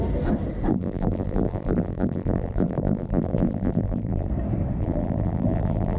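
Taff Vale Railway No.85 steam tank locomotive moving off along the line: a steady low rumble with many irregular knocks and clanks of exhaust beats and wheels on the rails.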